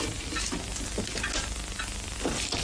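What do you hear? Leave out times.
Irregular footsteps and light knocks on a floor.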